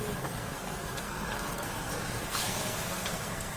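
Batter sizzling in a hot cast-iron chrysanthemum-bread mold as filling is spooned in, a steady hiss over a low hum, with a light click of the spoon on metal near the end.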